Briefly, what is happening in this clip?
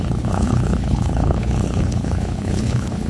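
Young kitten purring steadily close up: a continuous low rumble, a 'motorboat' purr.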